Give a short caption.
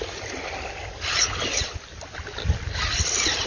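Small waves washing in over a muddy shoreline.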